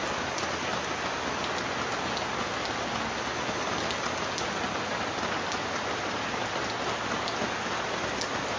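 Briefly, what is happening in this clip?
Steady heavy rain.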